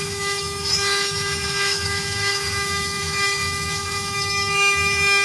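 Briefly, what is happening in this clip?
Four-head Windcam CNC wood carving router cutting a relief into a wooden block: the spindles give a steady high whine at one unchanging pitch with overtones, over a low rumble of cutting.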